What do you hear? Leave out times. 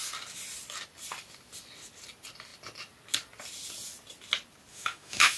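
Mostly near silence, with faint rustles and rubbing of fingers pressing and smoothing a crease in a sheet of paper.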